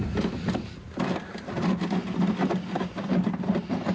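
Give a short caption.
Screwdriver clicking and scraping at a screw in a car's plastic wheel-well liner, a dense irregular run of sharp clicks close to the microphone.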